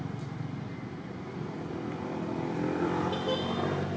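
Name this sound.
vehicle engine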